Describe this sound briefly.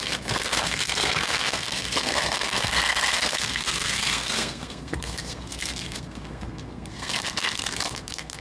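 Trading-card pack wrappers being torn open and crinkled as the cards are handled.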